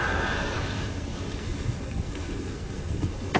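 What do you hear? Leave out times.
Steady low rumble aboard a small fishing boat on open water.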